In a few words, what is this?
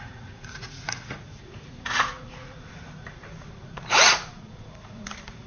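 drill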